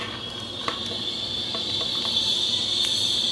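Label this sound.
earphones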